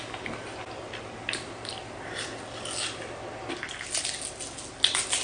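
Close-miked chewing and wet mouth clicks from eating chips. In the last second or two the clicks come thicker and crackly as a plastic straw and a foil drink pouch are handled.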